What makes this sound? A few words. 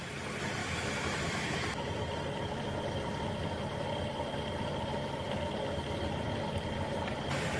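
lathe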